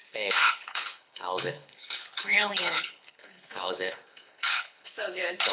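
Cutlery and plates clinking and scraping as food is served at a dinner table.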